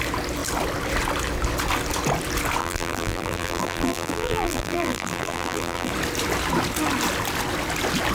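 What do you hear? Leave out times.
Small, irregular water splashes and lapping as a toddler in an inflatable swim ring paddles with her hands in a pool.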